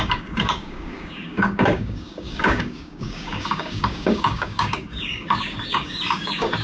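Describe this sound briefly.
Pliers and gloved hands working parts off a network switch's circuit board and metal chassis: scattered clicks, snaps and short metal scrapes.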